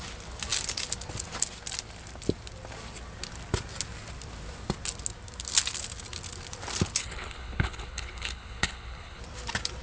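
Irregular metallic clinking and jingling with a high ringing tone, in two bursts: one about half a second in and another around the middle.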